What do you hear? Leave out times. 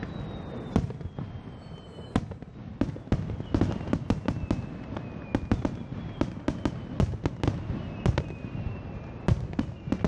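Aerial firework shells bursting in a running series of sharp bangs.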